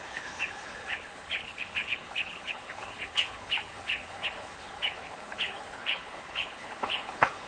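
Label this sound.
bird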